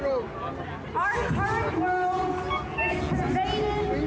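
A young woman's voice reciting aloud from a written text, drawn out on a few long held notes in the middle, with crowd babble behind.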